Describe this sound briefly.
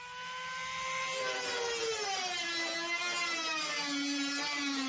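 Small handheld rotary tool cutting through a plastic lawnmower hood: a high whine that sags and rises in pitch as the bit bogs in the plastic. Several times it lets off, winds down and spins back up.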